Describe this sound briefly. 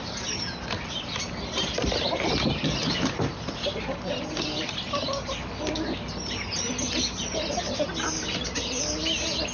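House sparrows chirp constantly.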